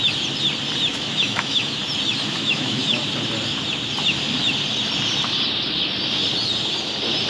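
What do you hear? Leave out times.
Many day-old chicks peeping all together, a dense chorus of short, high, falling cheeps overlapping without a break.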